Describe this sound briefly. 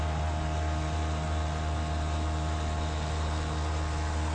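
Mercury 5 hp outboard motor running at a steady speed, driving a kayak under way.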